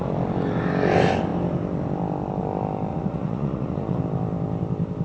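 Motorcycle engine idling steadily, with a brief hiss about a second in.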